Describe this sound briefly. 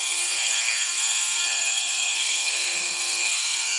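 Handheld power saw cutting along the edge of a wooden tabletop, guided by a clamped straightedge: a steady motor whine under the hiss of the cut.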